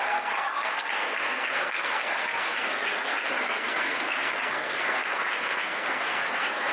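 Large audience applauding steadily, with a few cheers in the first second.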